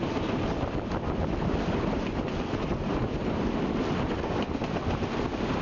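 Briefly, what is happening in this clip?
Steam locomotive V-820 running along the line, heard close up from its side.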